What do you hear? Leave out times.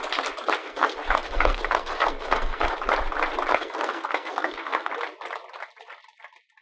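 Audience applauding, many hands clapping steadily.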